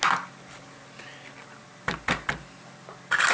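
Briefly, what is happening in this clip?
Batteries being fitted into a plastic PS3 Blu-ray remote control: irregular sharp clicks, taps and small clatters of hard plastic and battery casings, some louder knocks among them.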